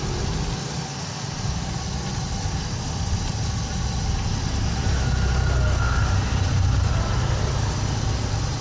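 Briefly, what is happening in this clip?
Battered gourami pieces frying in a wok of hot oil, sizzling steadily over a low continuous rumble.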